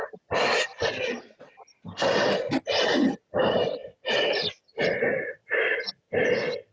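Heavy breathing of a person exercising hard: short, forceful breaths or gasps, about two a second, heard through a video call.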